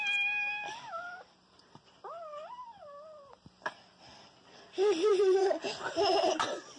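A toddler whimpering and crying while a small kitten mews: a few high, drawn-out wavering cries with pauses between them, louder and rougher near the end, then stopping abruptly.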